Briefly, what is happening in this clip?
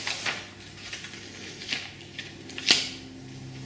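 Stiff brown craft paper rustling and crinkling as it is handled and laid onto a notebook, with a couple of sharp taps.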